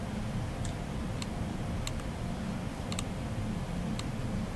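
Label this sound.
computer mouse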